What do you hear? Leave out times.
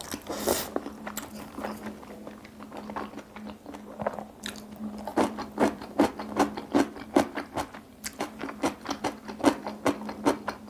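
Close-miked chewing of black-bean-sauce instant noodles: wet mouth clicks and smacks in quick succession, with a few longer slurps in between. A faint steady low hum sits underneath.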